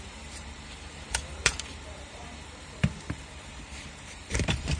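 Scattered sharp clicks and light knocks of a Renault Sandero's plastic interior parts being handled, a few single clicks, then a short busy cluster of clicking and knocking near the end.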